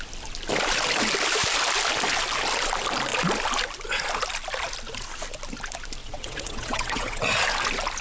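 Shallow water splashing and sloshing as a large blue catfish is held by hand and eased back in for release, with a loud burst of splashing about half a second in and a shorter one near the end.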